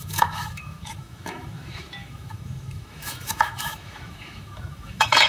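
Cleaver knocking on a wooden chopping board while cutting limes in half: a few sharp knocks, one near the start, one in the middle and a quick pair near the end.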